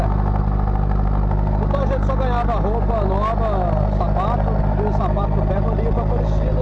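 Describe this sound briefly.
Steady low drone of a vehicle's engine, heard from inside the cab while driving. Over it a voice sings a long, wavering tune with no clear words.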